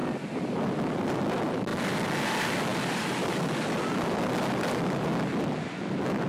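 Jet dragster's jet engine blasting at close range behind the car: a loud, steady rush of exhaust with wind buffeting the microphone. About one and a half seconds in it grows harsher and brighter.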